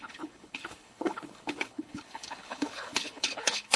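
A flock of chickens pecking at cooked rice scattered on bare dirt: quick, irregular taps of beaks on the ground, with some short low clucks.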